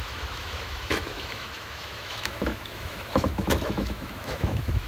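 Water sloshing and lapping against a kayak's hull, with irregular short splashes, as the kayak moves among wooden dock pilings. Wind buffets the microphone with a steady low rumble.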